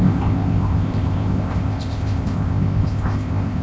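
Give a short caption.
Steady low rumble of outdoor city noise, with faint distant voices.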